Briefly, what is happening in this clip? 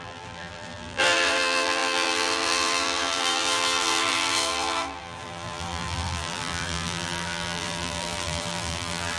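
Union Pacific SD70AH locomotive's third-generation Nathan K5LLA five-chime air horn sounding for a grade crossing.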